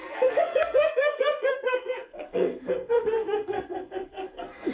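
Men laughing hard in a quick run of ha-ha pulses, about five or six a second, slowly falling in pitch; a second, lower laugh joins about halfway.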